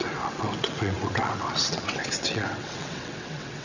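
A person whispering a few words, with sharp hissing 's' sounds, over a faint steady background hiss.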